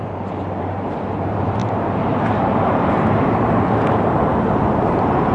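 Freeway traffic: a steady rush of tyres and engines with a low hum underneath. It swells over the first few seconds and then holds loud and even.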